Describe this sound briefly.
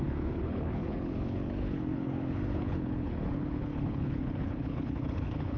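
Honda CRF450RL's single-cylinder four-stroke engine, heard from on the bike while riding a dirt road. The revs rise and fall with the throttle.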